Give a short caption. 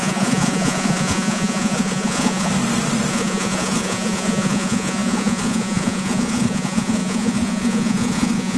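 Scania P94G 310 street-sweeper truck running steadily while sweeping: its six-cylinder diesel and sweeping gear give a loud, even drone.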